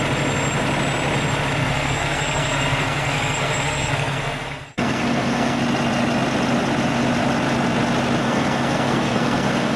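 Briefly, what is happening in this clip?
Cummins ISX15 inline-six diesel in a Kenworth T660 idling steadily, with three brief dropouts where the steady hum changes in pitch.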